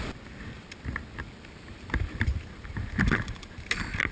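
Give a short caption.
Short, broad forest skis swishing and crunching through deep, soft snow, with ski poles planted alongside, giving irregular crunches and clicks.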